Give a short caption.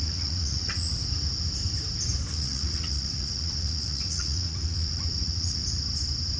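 A chorus of insects trilling in one steady, high continuous tone, broken only by a few very short gaps, over a low, even background rumble.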